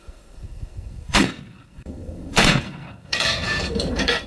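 .54-caliber percussion muzzleloading rifle firing: two sharp, very loud reports about a second and a quarter apart, the second with a longer trailing boom. They are followed by about a second of rough rustling noise.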